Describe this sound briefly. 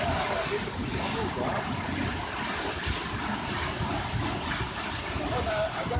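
Voices talking in the background over a steady low rumbling noise.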